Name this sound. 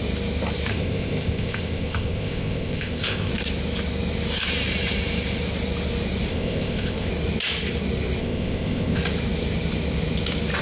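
toy truck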